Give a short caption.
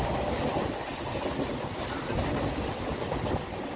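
Suburban electric local train running at speed, heard from inside a carriage at an open window: a steady rumble and clatter of wheels on the rails.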